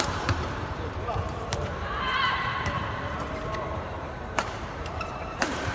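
Badminton rackets striking a shuttlecock in a rally, several sharp cracks spaced irregularly about one to three seconds apart, over a murmur of spectators' voices.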